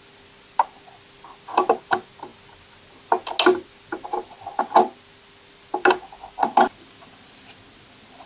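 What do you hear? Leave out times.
Irregular small clicks and taps as a soldering iron and wire are worked against a switch's solder lugs on a sheet-metal amplifier chassis.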